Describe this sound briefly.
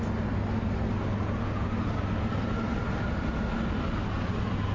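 Steady, loud mechanical rumble of the engine-or-traffic kind, with a faint higher tone that slowly rises and falls.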